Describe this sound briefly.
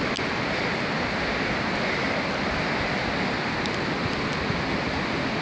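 A steady hiss with a few sharp clicks.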